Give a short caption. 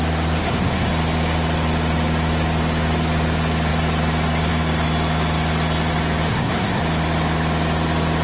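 Timberking 2000 band sawmill running steadily under load, a deep even engine hum, as its band blade saws lengthwise through a large spalted ash cant.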